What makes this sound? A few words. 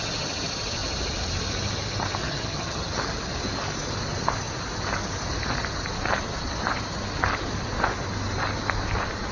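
footsteps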